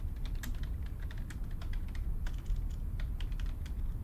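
Typing on a computer keyboard: a quick, irregular run of key clicks as a short phrase is typed.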